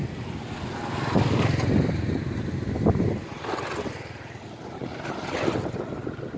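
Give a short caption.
Gusty wind noise on the microphone.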